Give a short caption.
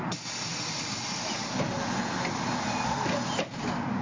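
Compressed air hissing out of the LAZ E301D1 trolleybus's pneumatic system.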